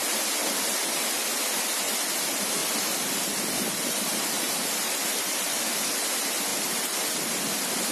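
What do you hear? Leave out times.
Heavy rain pouring down in a steady, dense hiss, with three brief dips.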